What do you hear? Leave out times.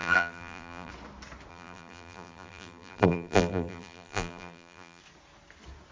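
A door being handled and a scatter of knocks and bumps as a dog bed is carried through a doorway.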